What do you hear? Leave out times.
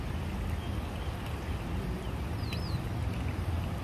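Battered potato wedges deep-frying in woks of hot oil: a steady sizzle with faint crackles, over a low rumble.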